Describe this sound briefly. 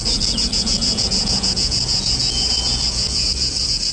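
Loud, steady chorus of insects: a dense high buzz made of rapid pulses.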